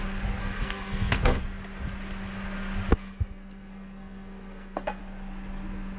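A few sharp knocks and clatters of a Onewheel electric board and a handheld camera being handled, the loudest about one and a half seconds in, over a steady low hum.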